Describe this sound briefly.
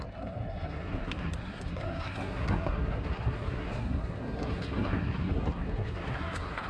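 Wind buffeting a helmet-mounted GoPro's microphone at speed as a mountain bike races down a dirt dual slalom course, with tyre noise on loose dirt and knocks and rattles from the bike over the bumps.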